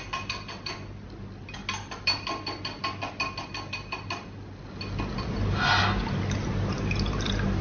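A utensil beating dalgona coffee foam in a bowl, clicking against the bowl in a fast run of about six ringing strikes a second, with one short pause. About four and a half seconds in, milk pours into a glass over ice cubes.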